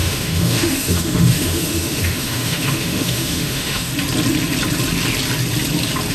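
Kitchen mixer tap running steadily into a stainless steel sink, the stream splashing over vegetables being rinsed by hand.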